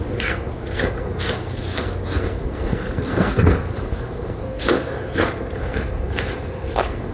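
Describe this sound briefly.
Two arrow shots from a traditional rawhide-backed bow.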